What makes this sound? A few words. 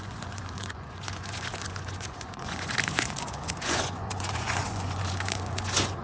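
slime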